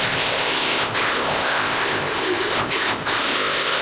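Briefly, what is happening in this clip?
Supercharged 700-plus-cubic-inch Chevrolet big-block V8 in an old Ford F100 pickup revving hard through a burnout, the engine note rising and falling over and over as the rear tyres spin.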